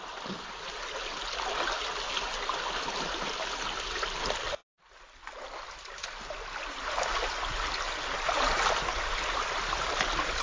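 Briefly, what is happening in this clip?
Running water, a steady rushing sound heard in four stretches that each cut off abruptly, some fading in after the cut.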